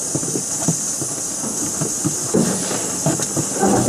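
Open wood fire in a hearth crackling faintly: scattered soft pops and clicks over a steady hiss.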